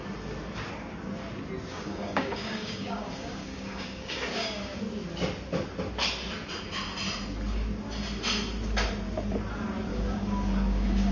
Soundscapes > Urban
Morning in an italian Café, Bologna (Bar Zanarini)